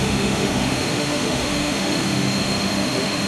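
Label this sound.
aircraft engine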